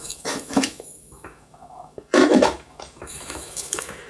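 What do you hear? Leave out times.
Light knocks and scrapes from handling a watch case pressure tester, with its dial-gauge stand and glass bell-jar dome.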